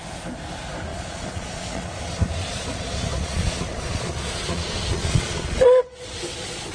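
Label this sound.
steam locomotive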